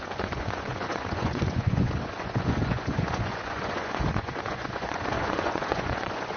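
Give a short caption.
Heavy rain falling on muddy, rocky ground and puddles, a steady hiss with uneven low rumbles underneath.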